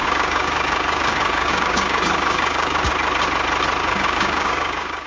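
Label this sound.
tractor engine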